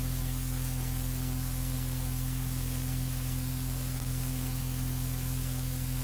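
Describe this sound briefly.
Steady tape hiss with a constant electrical mains hum underneath and no speech: a blank stretch of a recorded tape playing.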